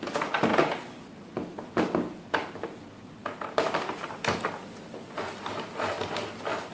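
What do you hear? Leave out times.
Plastic filament spool being handled and turned on its side holder on a 3D printer's clear plastic case: irregular knocks, clicks and scrapes of plastic on plastic.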